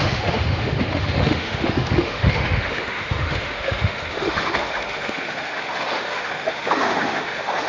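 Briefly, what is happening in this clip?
Water gushing from a borewell's outlet pipe and splashing into standing floodwater, a steady rush of water.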